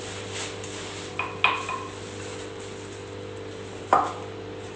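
A few light knocks and clinks against a mixing bowl while pastry dough is gathered by hand: two close together, one ringing briefly, then a single knock, over a faint steady hum.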